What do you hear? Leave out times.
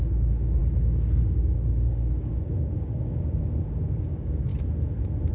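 Engine of a moving road vehicle running steadily under a heavy low rumble of wind and road noise.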